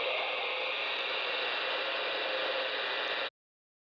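Steady static hiss from the Ranger RCI-2970N4 ten-meter radio's receiver, tuned to 27.185 MHz (CB channel 19) with its squelch open. It cuts off suddenly about three and a half seconds in.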